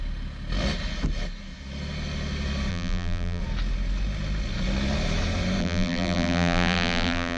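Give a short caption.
Exhaust of a BMW E91 diesel straight-six with a downpipe, a straight pipe in place of the front muffler and a stock rear muffler, heard at the tailpipe.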